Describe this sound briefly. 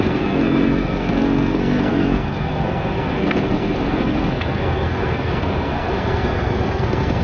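KTM enduro dirt bike engine running while riding a trail, the revs rising and falling with the throttle.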